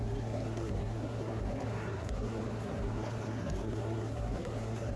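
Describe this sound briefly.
Hot oil sizzling and bubbling in a frying pan as coated bread pieces deep-fry.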